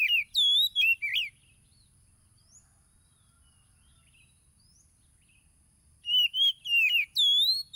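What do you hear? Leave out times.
Oriental magpie-robin (kacer) singing.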